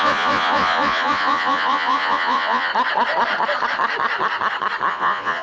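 A person laughing hard in one long unbroken run of rapid 'ha' syllables, about four a second, each rising and falling in pitch.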